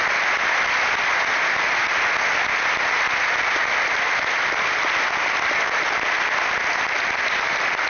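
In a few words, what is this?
crowd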